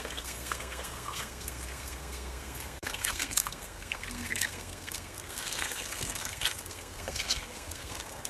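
Water splashing and trickling as hands wash shredded mushrooms in a metal basin, squeezing handfuls so the water runs back out into the basin in small irregular splashes.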